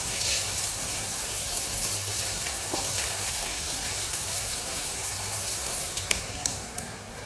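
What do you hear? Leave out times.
Running water.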